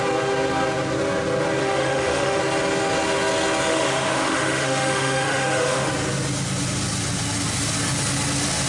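CSX freight locomotive's air horn sounding one long blast of several notes at once, its crossing warning as the loaded coal train comes up to the grade crossing, cutting off about two-thirds of the way through. A low rumble from the locomotive and train runs underneath.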